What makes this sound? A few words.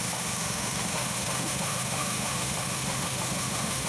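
car engine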